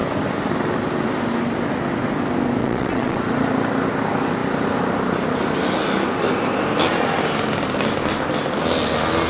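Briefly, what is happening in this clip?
Town street traffic.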